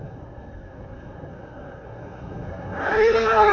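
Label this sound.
siren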